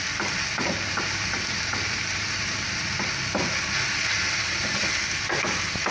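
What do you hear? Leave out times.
Chopped onion and ginger-garlic paste sizzling steadily in mustard oil in a steel frying pan, stirred with a wooden spatula that scrapes and knocks against the pan now and then.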